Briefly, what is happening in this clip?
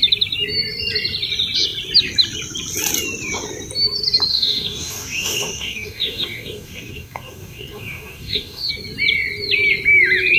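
Dawn chorus of many small wild birds chirping and singing, the calls overlapping throughout.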